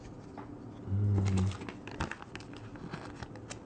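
Handling of a Lego sticker sheet and small plastic bricks: crinkling and a run of light clicks, the loudest a single sharp click about two seconds in.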